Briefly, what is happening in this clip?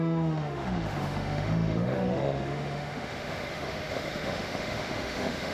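Ford Fiesta ST rally car's engine idling steadily.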